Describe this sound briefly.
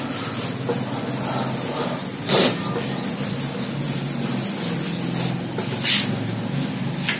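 Whiteboard duster rubbing across a whiteboard, wiping off marker writing: faint, steady rubbing with a few brief louder swipes.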